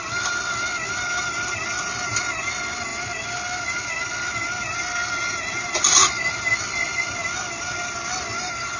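Filawinder filament winder's small electric motor running with a steady, slightly wavering whine. A brief sharp clack about five and a half seconds in.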